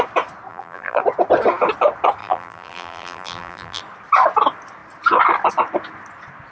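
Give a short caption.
Domestic hens clucking in short rapid bursts, on and off.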